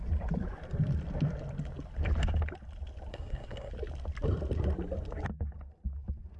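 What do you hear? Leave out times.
Muffled underwater noise from a submerged camera: water rushing and gurgling past it, a constant low rumble, and scattered knocks and swishes as it is moved through the water. The sound drops out briefly a few times.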